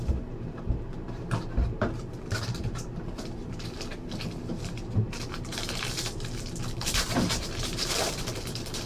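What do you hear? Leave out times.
Hands opening a trading-card box and its foil-wrapped pack.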